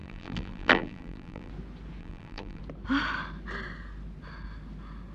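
Door sounds: a sharp click about a second in, then three shorter rasping sounds.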